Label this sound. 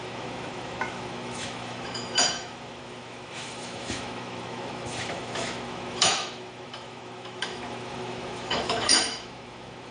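angle grinder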